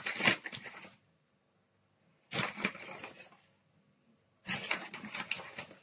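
Three bursts of crackling, rustling handling noise, each a second or so long, with quiet pauses between them.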